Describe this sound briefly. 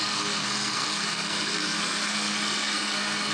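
Philips countertop blender switched on and running steadily at full speed, its motor humming as it purées garlic, chillies, tamarind and palm sugar into a sauce.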